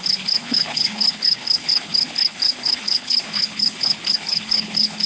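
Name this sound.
insect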